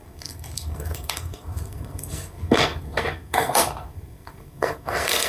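Hands press lettuce leaves down and set a sesame bun on top of a tall stacked burger. Soft rustling and crinkling, with a few sharper crackles about three and four seconds in and near the end.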